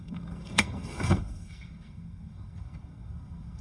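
Third-row seatback of a 2016 Nissan Pathfinder being released and folded: a few latch clicks, a sharp click just under a second in, then a thump as the seatback comes down just after.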